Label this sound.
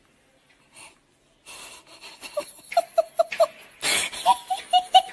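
laughter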